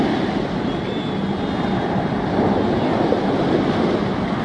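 Steady wind rushing over the microphone, mixed with choppy harbour water and a faint low engine hum.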